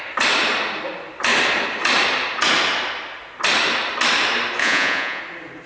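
About ten hammer blows on the planking of a wooden boat hull, spaced unevenly, some in quick pairs. Each blow is a sharp knock followed by a long ringing decay.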